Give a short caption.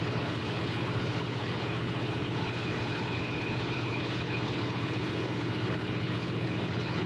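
Heavy diesel engine running steadily with a low hum.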